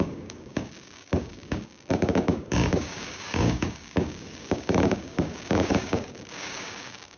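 Multi-shot firework cake (Raining Tears) firing a rapid run of sharp launch thumps and bursts, with crackling stars hissing in between. The shots thin out and the cake goes quiet near the end as it finishes.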